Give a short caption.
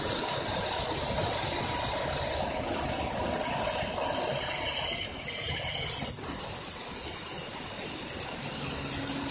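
Industrial automatic circular hemming sewing machine running as it hems a T-shirt, with a steady hiss of factory machinery throughout.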